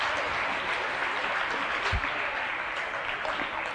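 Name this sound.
applause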